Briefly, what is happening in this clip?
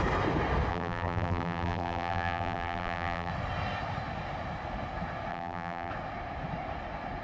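Container freight train hauled by a JR Freight EH500 electric locomotive passing close by, its wagons running loud and steady on the rails.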